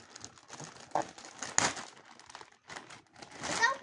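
Clear plastic packaging bag crinkling and rustling in irregular bursts as it is handled and pulled open. The sharpest crackle comes a little under two seconds in.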